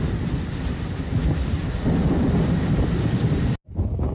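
Storm wind and rain buffeting a phone microphone: a loud, rough rushing noise heaviest in the low end. It cuts off abruptly near the end and gives way to a quieter, thinner wind noise.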